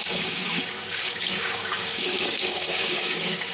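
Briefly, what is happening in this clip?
Water running from a tap into a bathroom sink, with splashes as a face is rinsed by hand.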